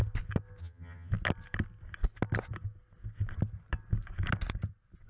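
Irregular knocks, clicks and scrapes of a camera being handled and bumped, over a low steady rumble.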